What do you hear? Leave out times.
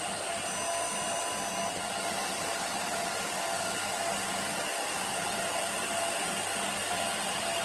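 Emco PC50 CNC lathe running a turning pass, taking a light cut on brass rod.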